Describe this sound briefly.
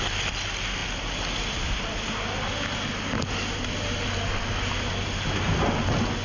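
Fire hose nozzle spraying water onto burning debris: a steady, loud rushing hiss of water, with a steady low hum underneath.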